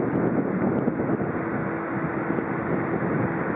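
Airbus A380's jet engines on landing approach: a steady rumble with wind on the microphone, and a faint steady hum that joins about one and a half seconds in.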